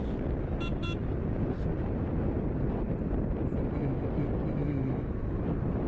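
Wind buffeting the microphone over the steady noise of a motorcycle being ridden along. About half a second in, a vehicle horn beeps twice briefly.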